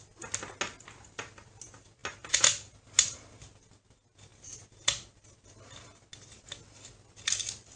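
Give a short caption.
Hands working on a plastic smoke-alarm housing and its circuit board with a small screwdriver: irregular clicks, taps and short scrapes of plastic parts.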